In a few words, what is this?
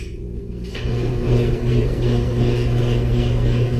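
garage door opener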